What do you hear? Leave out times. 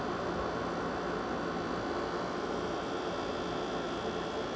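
Steady hum with an even hiss, unchanging throughout.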